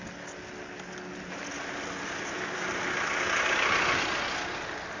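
A farm tractor pulling a trailer drives past, its diesel engine running steadily. Its sound grows to a peak about three and a half seconds in and then fades as it goes by.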